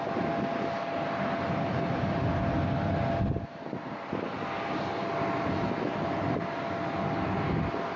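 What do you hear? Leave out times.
Jet engines of a taxiing Airbus A330-900, Rolls-Royce Trent 7000s at low taxi power.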